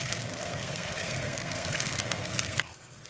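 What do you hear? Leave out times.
Bicycle tyres rolling over a gravel trail with a crackle of stones, mixed with wind on the microphone.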